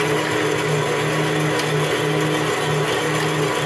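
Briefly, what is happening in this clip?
Jet 7" x 12" horizontal band saw running at full speed, its 3/4 hp motor and belt drive turning the blade.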